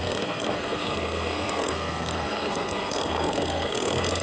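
Electric hand mixer running, its twin beaters creaming softened butter in a glass bowl: a steady motor whine with irregular clicks and rattles as the beaters knock against the glass.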